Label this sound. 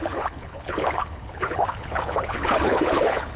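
water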